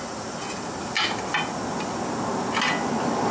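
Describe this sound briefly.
Irregular sharp metallic clicks and clinks of a wrench being fitted to the rusty outer tie rod end nut.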